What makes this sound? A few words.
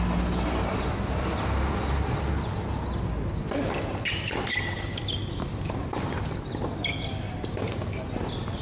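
tennis ball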